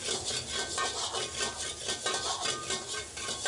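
A steel ladle scraping and clanking rapidly against a carbon-steel wok as beaten egg is stir-fried in hot oil, with a sizzle underneath and a faint metallic ring from the wok.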